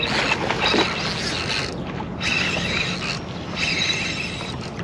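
Fishing reel cranking in line in short spells while fighting a hooked striped bass, a whirring with brief pauses between turns, and a single knock about a second in.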